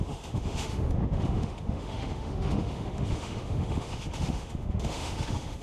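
Wind rushing over an action camera's microphone with the low rumble of mountain bike tyres on a rough, snow-covered single-track, jolting over bumps on the descent.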